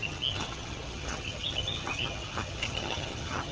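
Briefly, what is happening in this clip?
A calf tearing and chewing grass, a scatter of short crisp crunching clicks, while small birds chirp in brief high notes throughout.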